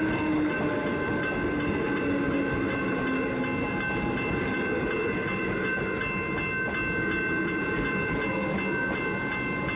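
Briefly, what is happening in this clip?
Level crossing warning bells ringing with a fast, steady repeating strike.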